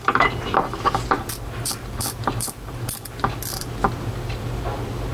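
Shimano Trinidad 12A fishing reel handled and turned by hand while the handle's cap nut is threaded on, giving a run of small metal clicks and ratcheting. The clicks are sharper in the first second and a half, then lighter and higher until nearly four seconds in.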